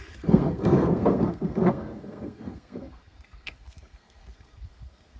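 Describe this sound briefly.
Kayak moving down a shallow, gravelly river.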